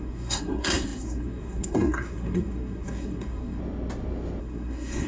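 Stainless steel 8-quart stand-mixer bowl knocking and clanking against the mixer's bowl-lift arms and the table as it is lifted off and set down. There are two loud metallic knocks about a second apart, the second ringing briefly, followed by a few lighter taps.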